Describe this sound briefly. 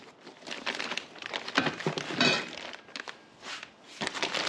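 Plastic packing material crinkling and cardboard being handled while a boxed truck bed rack kit is unpacked, with occasional thunks as parts are set down.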